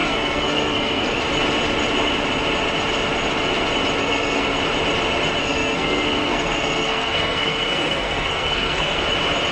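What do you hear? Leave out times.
Clausing 1500 metal lathe running under power while a cutting tool is fed into the spinning stock to cut a groove. Steady machine noise with a constant high whine.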